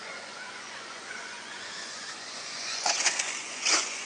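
Custom Kyosho Optima Mid 4WD electric RC buggy driving on grass: faint at first, then about three seconds in a run of loud, sharp bursts of high whirring and crackle as it speeds close by.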